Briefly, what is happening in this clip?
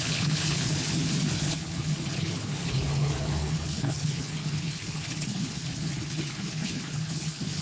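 Hot kitchen tap running steadily, its stream splashing over an inkjet printhead held under it and into a stainless steel sink.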